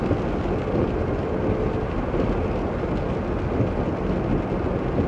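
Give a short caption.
Steady road noise of a car driving on a wet road, heard from inside the cabin: a low rumble of tyres and engine with rain noise.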